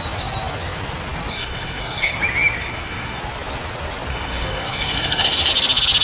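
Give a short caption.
Common iora singing short sweeping chirps and whistled notes.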